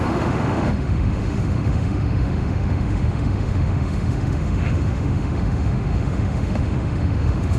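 Steady low rumble of airflow and engines inside a Boeing 787-9 airliner cabin during the descent, its upper hiss thinning a little about half a second in.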